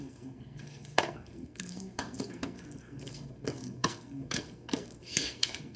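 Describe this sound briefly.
Metal fork mashing banana in a plastic food container: irregular taps and clicks of the fork against the plastic, over a steady low hum.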